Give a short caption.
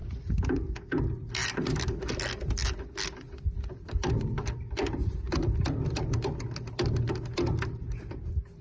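Socket ratchet clicking in quick runs as a bolt is wound in.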